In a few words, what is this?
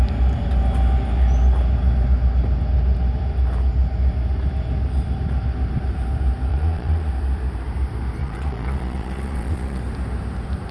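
freight train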